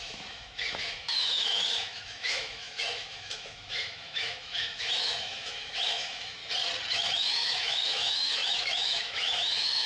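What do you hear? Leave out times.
LaTrax 1/18-scale electric RC car driving on a hardwood floor: its motor and gears whine, rising and falling in pitch as the throttle is blipped over and over, with short squeals as the tyres skid on the wood.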